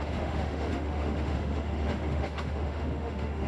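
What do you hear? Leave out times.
Passenger train's wheels rolling steadily over the rails, heard from a coach window: a loud, even rumble with a few sharp clicks.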